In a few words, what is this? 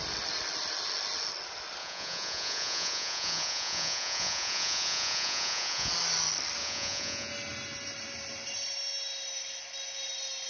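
rotary tool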